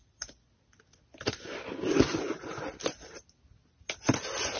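Cardboard and paper packaging rustling and crinkling as a box is handled and opened, in two spells, with a short tap about half a second in.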